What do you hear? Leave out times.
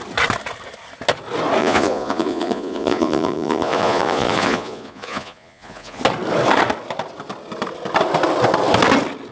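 Skateboard wheels rolling over concrete and asphalt, broken by many sharp clacks of the board hitting the ground, across several separate takes.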